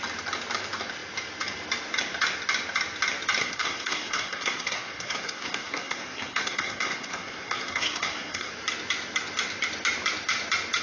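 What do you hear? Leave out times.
Metal spoon beating dahi (curd) in a stainless-steel tumbler.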